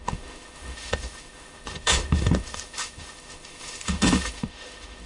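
Rustling and crinkling of trading-card boxes and packaging handled by gloved hands, with two louder bursts of rustling about two seconds and three and a half seconds in.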